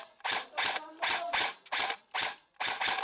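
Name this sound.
airsoft gun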